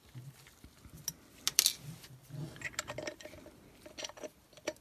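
Light metallic clicks and clinks of machined lightsaber hilt parts being handled and worked with a hex key, in an irregular string, the loudest a little under two seconds in.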